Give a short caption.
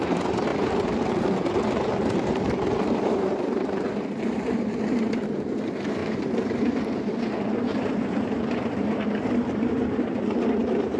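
Skateboard wheels rolling over a wooden plank boardwalk: a steady, loud rolling rumble with a fine clatter as the wheels cross the plank joints.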